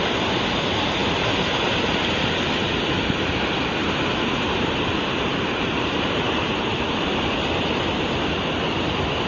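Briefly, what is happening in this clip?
Fast, muddy river rushing past in a steady wash of turbulent water.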